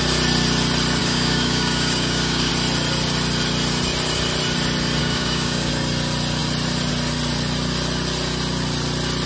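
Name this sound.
tiller engine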